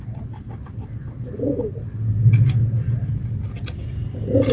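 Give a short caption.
A dove cooing over and over in short phrases of a few soft notes, over a low steady hum. A few sharp clicks come in between, from a metal spoon scraping dry clay.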